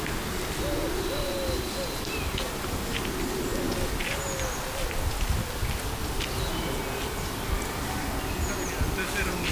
Soundscapes > Nature
20250312 Collserola Birds People Nice
Collserola, Nice